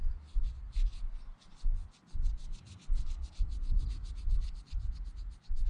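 Fingers rubbing dirt off a freshly dug coin, an Indian head penny, to read its date: quick scratchy rubbing strokes, about five or six a second. Irregular heavy low bumps of handling noise run with the strokes.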